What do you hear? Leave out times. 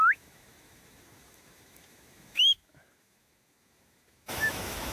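A shepherd's whistled commands to working sheepdogs: three short rising whistles with a quick run of three short pips among them.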